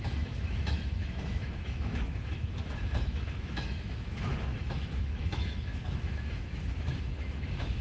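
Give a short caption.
Freight train of open gondola wagons rolling past close by: a steady low rumble of wheels on rail with a run of clicks and knocks as the wheels cross rail joints.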